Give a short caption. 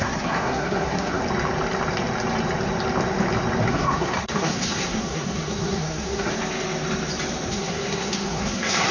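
Water running steadily from a metal hose into a film developing tank, a continuous rushing flow as the film is washed, with a few sharp knocks and some clatter from the tank being handled.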